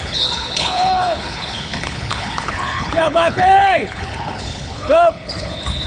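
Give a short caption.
Basketball game in a large echoing gym: the ball bouncing on the hardwood floor, sneakers squeaking, and voices of players and spectators.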